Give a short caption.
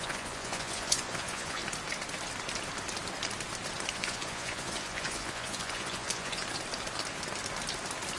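Steady heavy rain falling on standing floodwater and waterlogged ground, a dense wash of many small drop taps.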